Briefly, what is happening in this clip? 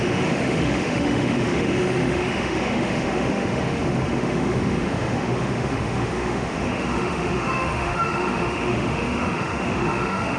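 Bangkok MRT Yellow Line Alstom monorail train standing at the platform behind glass screen doors, running with a steady mechanical noise.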